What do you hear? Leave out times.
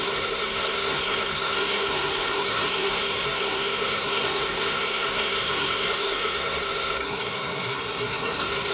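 Laser engraving machine running while it engraves a 3D relief into a metal plate: a steady, even hiss over a constant hum-like tone.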